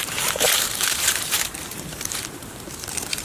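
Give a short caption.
Dry leaf litter rustling and crackling as a baby crocodile crawls through it and is handled.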